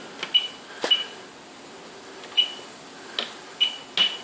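Short high beeps from an Elo touchscreen's beep-on-touch setting, sounding once for each tap of a finger on the screen, about seven times at an irregular pace. A faint click comes with some of the taps.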